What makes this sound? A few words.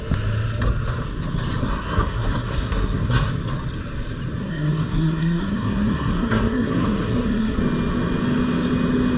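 garbage truck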